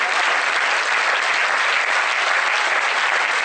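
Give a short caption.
Concert audience applauding, a dense steady clapping.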